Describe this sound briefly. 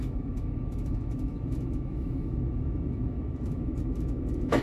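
Tram running along its line: a steady low rumble of wheels on the rails and the motors, with a string of faint regular clicks.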